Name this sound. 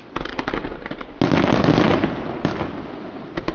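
fireworks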